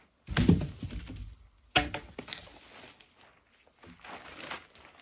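Logs being handled on a log pile: two heavy wooden thuds about half a second and one and a half seconds in, then fainter knocks and scuffing footsteps as a log is lifted.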